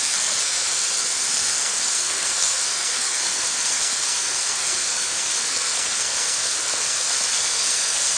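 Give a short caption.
Oxy-acetylene cutting torch hissing steadily as its jet cuts through steel plate.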